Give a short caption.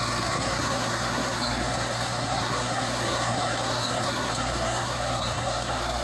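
Crawler bulldozer's diesel engine running steadily at an even pitch as the machine pushes soil with its blade.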